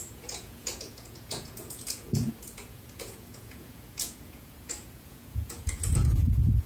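Plastic Lego pieces of a Clone Turbo Tank model clicking and knocking faintly as a hand handles them, with one sharper knock about two seconds in. Near the end there is a louder stretch of low rubbing and thumping as the hand presses on the model's roof panels.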